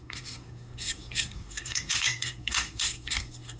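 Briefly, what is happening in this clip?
Shotgun barrel nut being spun onto its threads by hand: light metallic scraping and clicking. A few scrapes come first.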